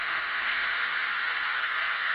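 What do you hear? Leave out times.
Skis hissing and scraping over packed, groomed snow on a downhill run.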